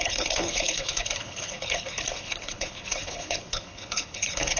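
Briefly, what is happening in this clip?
Wire whisk beating a mayonnaise dressing in a glass bowl: rapid, uneven clicking of the wires against the bowl.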